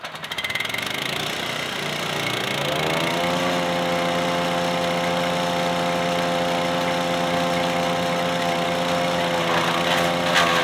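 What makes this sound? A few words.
wood chipper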